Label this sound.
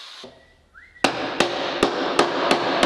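angle grinder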